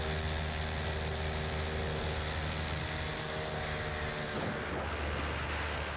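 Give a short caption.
Paramotor engine and propeller running in flight, a loud steady drone whose pitch shifts several times as the power changes.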